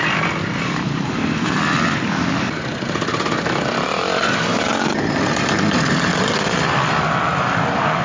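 Vintage motocross motorcycles racing round the track, engines revving hard through a corner. The loudest moment comes as one bike passes close about halfway through, with rising revs.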